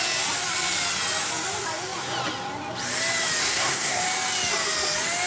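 A handheld drill-type power tool running down in an engine cylinder head's valve bores, with a whine that wavers in pitch. The sound dips briefly about two seconds in.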